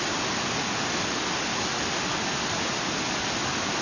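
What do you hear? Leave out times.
Rideau River in high flow pouring over a waterfall and through whitewater rapids: a loud, steady rushing of water.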